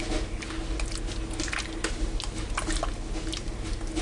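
Wooden spoon stirring thick clam chowder and freshly added heavy cream in a stainless steel pot: irregular wet squishing with light clicks, over a steady low hum.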